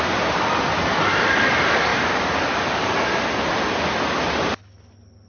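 Steady, loud rush of water noise, like a waterfall. It cuts off abruptly about four and a half seconds in, leaving a much quieter background with a faint high steady tone.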